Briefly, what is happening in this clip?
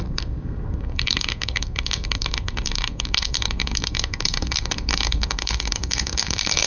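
Battery adhesive crackling and tearing as a Samsung Galaxy S24's battery is peeled up from the phone frame, the adhesive softened with isopropyl alcohol.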